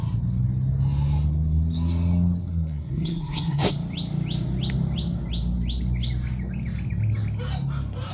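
A songbird calling a run of about ten quick falling notes, roughly three a second, then breaking into a faster trill, over a steady low rumble. A single sharp click sounds about three and a half seconds in.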